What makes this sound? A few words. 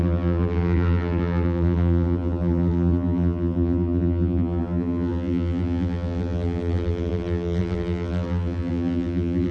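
motorcycle engine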